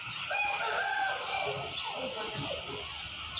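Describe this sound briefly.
Chickens calling.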